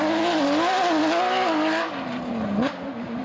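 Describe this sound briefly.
Porsche 911 GT3 rally car's flat-six engine revving hard on a gravel stage, its pitch climbing and falling again and again through gear changes and lifts.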